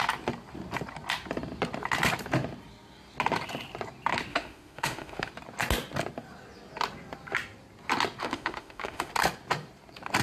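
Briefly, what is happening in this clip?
Three AAA batteries being pushed into the plastic battery compartment of a toy drone's remote control: a run of sharp clicks and clatters as the cells knock against the spring contacts and plastic case.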